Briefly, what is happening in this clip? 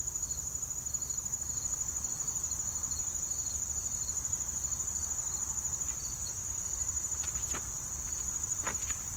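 Insects trilling in a steady, high-pitched chorus.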